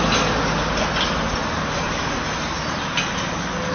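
Steady street traffic noise: passing vehicles' engines and tyres on a city road, with a few light clicks.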